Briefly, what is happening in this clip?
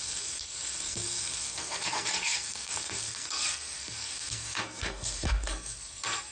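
Chicken breasts and chorizo sizzling on a Blackstone steel flat-top griddle.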